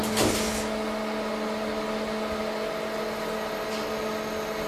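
KONE MonoSpace machine-room-less traction elevator car travelling up: a brief noise of the doors finishing closing at the start, then a steady hum with a few steady tones from the hoist drive as the car rises.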